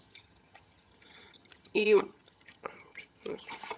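A person chewing food close to the microphone: soft wet mouth sounds and small clicks, busier in the last second or so.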